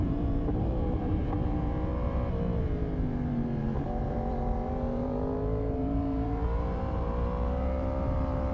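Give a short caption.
Yamaha R1's crossplane inline-four through an aftermarket SC-Project exhaust, heard from the rider's position. The engine note climbs under acceleration and drops off again several times.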